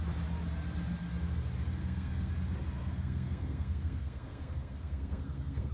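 Speedboat engine running hard as the boat powers away at speed, a steady low drone that drops a little in level about two-thirds of the way through as the boat moves off.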